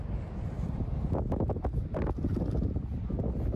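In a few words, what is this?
wind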